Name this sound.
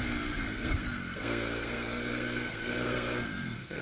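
dirt bike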